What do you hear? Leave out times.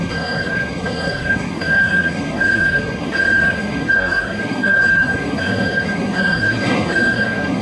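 Wacker Neuson 803 mini excavator's travel alarm beeping in a regular rhythm while the machine tracks, over its Yanmar three-cylinder diesel engine running steadily.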